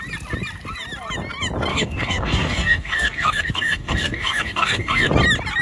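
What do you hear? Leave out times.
A flock of gulls calling over one another in a constant, loud squabble, young birds and adults fighting with beating wings.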